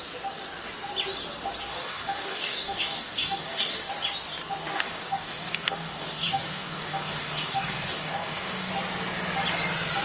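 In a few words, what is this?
coppersmith barbet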